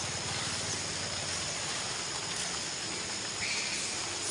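Outdoor forest ambience with a steady high insect drone, a low hum that fades after the first second or so, and a short high chirp near the end.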